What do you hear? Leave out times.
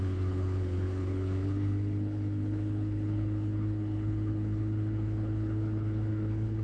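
Tohatsu outboard motor pulling a water-skier.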